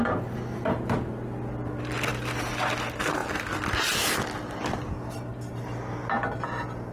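Pieces of a pizza oven's baking stone being handled and set down: a scatter of sharp clinks and knocks, some with a short ring, and a rustling swish about three and a half seconds in.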